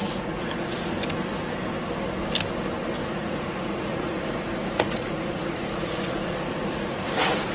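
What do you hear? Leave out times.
Gloved hands handling and fitting the wiring into the open plastic housing of a DeWalt DCH273 rotary hammer.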